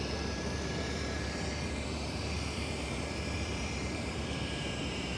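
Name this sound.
trolling motor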